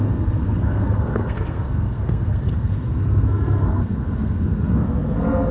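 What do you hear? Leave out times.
Tennis balls struck by racquets during a doubles rally.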